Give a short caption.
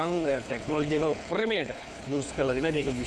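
A man talking throughout, over a faint steady hum.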